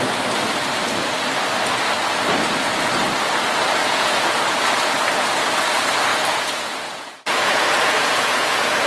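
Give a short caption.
Thunderstorm.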